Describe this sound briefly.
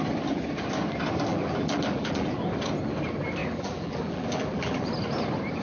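Sonalika 745 tractor's three-cylinder diesel engine running steadily with a knocking clatter just after starting.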